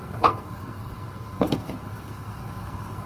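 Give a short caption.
Steady mechanical hum with a constant thin whine, like an idling vehicle engine.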